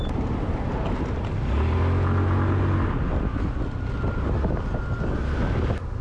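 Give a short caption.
Motor scooter's engine running as it rides through city traffic.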